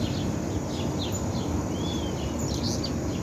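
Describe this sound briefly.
Birds chirping with many short calls, one a brief gliding note, over a steady low rumble.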